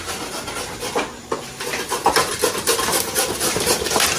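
Split firewood burning in the firebox of a wood-burning stove, crackling irregularly, with one sharper pop near the end.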